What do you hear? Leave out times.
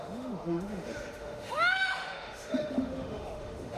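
Shouting and calls from coaches and spectators, echoing in a large hall during a wrestling bout.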